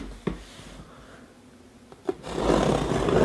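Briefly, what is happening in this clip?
Cardboard shipping case and the card boxes inside being handled: scattered knocks, rustles and scrapes as the case is opened and lifted off the boxes and the boxes are set down in a row.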